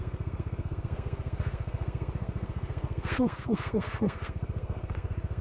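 Bajaj Dominar 400's single-cylinder engine running with a steady, even beat while riding a rough off-road track. About halfway through, four short sounds falling in pitch come in quick succession over the engine.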